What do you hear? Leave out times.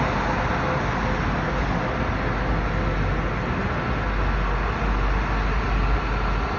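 Road traffic.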